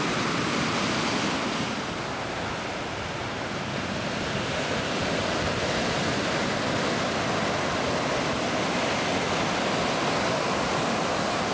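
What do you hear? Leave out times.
Ocean surf.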